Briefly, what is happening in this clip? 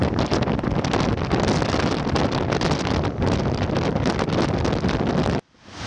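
Bora storm wind buffeting the microphone over heavy surf, a loud rough rush broken by constant gust thumps.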